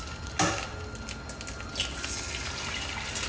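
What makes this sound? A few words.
frying eggs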